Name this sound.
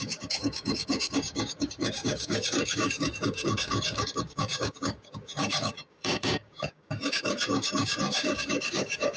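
rust scraping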